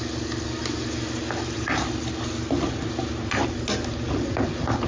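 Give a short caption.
Tomatoes and onions sizzling in a frying pan while a plastic spoon stirs them, knocking against the pan.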